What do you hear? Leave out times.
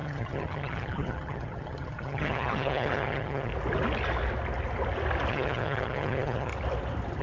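Small waves lapping and washing at a rocky shoreline.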